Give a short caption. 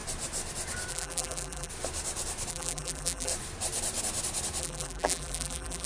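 Mondeluz watercolor pencil shading on paper: a faint, steady scratching of rapid, even back-and-forth strokes.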